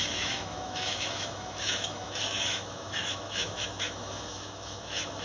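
Gillette Slim adjustable safety razor scraping across lathered stubble in a quick, irregular series of short strokes, a soft rasp on each pass. This is the final touch-up pass of a wet shave.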